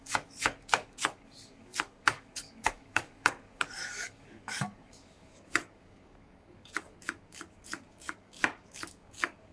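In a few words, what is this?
knife chopping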